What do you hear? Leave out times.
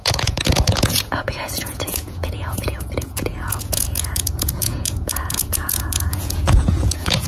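Long fingernails tapping and scratching on a small hard object held right up to the microphone, making rapid, irregular clicks.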